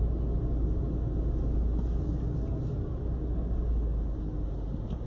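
A steady low rumble with an even haze of background noise and no distinct events, easing slightly near the end.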